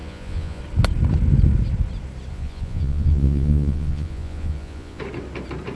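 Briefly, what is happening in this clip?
Wind buffeting the microphone in gusts.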